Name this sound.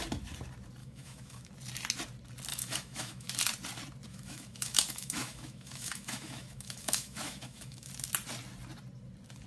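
slime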